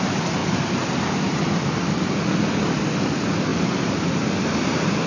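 Steady, even hiss of surf washing on the beach, with no breaks or single wave crashes standing out.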